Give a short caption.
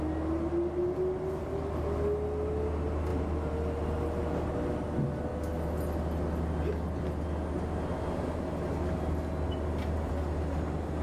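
Chichibu Railway 5000-series electric train heard from the driver's cab as it pulls away.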